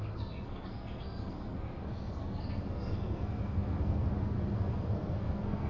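Outdoor ambience: small birds give short, high chirps and calls, mostly in the first half. Underneath runs a low, steady rumble with a hum that grows a little louder in the second half.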